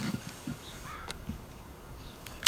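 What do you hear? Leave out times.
Cordless drill boring holes through a strip of wood.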